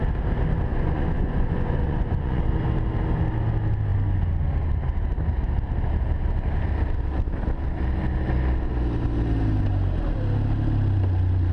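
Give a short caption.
2013 Ski-Doo Expedition 1200 4-TEC snowmobile's three-cylinder four-stroke engine running under way, its note falling and rising several times as the throttle is eased and opened, over a steady rush of riding noise.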